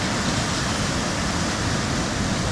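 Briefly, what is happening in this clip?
Sea surf breaking and washing over low rocks along the shore.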